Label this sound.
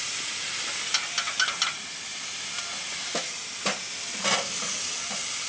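frying meat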